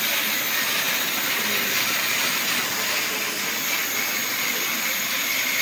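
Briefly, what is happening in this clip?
Steady whirring hiss of a Lego robot's electric motors and gears as it drives across the floor.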